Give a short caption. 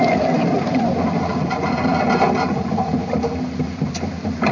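Electric trash-skimming catamaran at work.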